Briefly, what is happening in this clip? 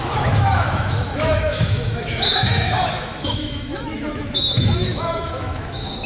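Basketball being dribbled on a hardwood gym floor, with players' and spectators' voices echoing in the large gym.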